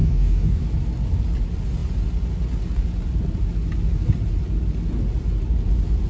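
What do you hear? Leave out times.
Car driving in heavy rain, heard from inside the cabin: a steady low road and engine rumble with the hiss of rain over it.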